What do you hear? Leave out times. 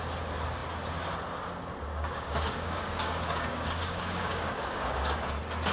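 Wheel loader's diesel engine running steadily as it plows snow along a sidewalk, growing louder as it approaches.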